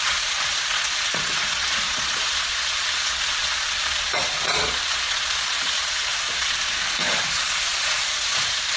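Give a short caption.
Cooked rice and vegetables sizzling steadily in a nonstick frying pan while a wooden spatula stirs and turns them, with irregular scrapes and taps against the pan.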